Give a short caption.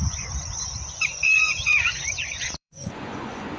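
Insects chirring in a steady high-pitched drone.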